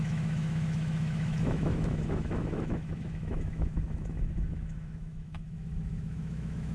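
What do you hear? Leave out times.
1997 Neon's 2.0 L DOHC 16-valve four-cylinder engine idling steadily, heard at the engine bay and at the exhaust.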